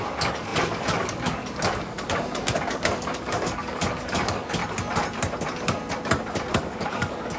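Mechanical power hammer pounding a red-hot steel hammer blank held in tongs, striking rapidly several times a second over the steady hum of its drive.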